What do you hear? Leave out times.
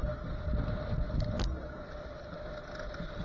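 Wind and road rumble on a motorcycle-mounted camera's microphone while riding in traffic, with a steady engine hum underneath.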